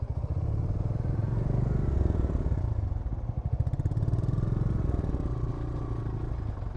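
A TVS Raider 125's single-cylinder motorcycle engine running close by with a fast, steady beat. The revs swell and ease a little around the middle.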